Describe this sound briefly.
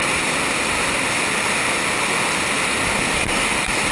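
Whitewater rapids of the Secesh River rushing steadily.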